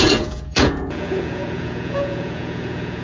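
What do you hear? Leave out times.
Food being taken out of a small fridge drawer and doors being handled: rustling with a few short, sharp knocks and clicks.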